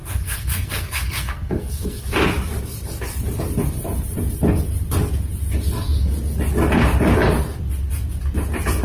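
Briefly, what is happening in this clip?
A sanding disc on a foam pad rubbed by hand over a plastic headlight lens, wet-sanding off the oxidation in repeated up-and-down and side-to-side strokes.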